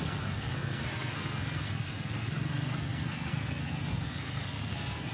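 KRL commuter electric train at the platform, running with a steady low rumble.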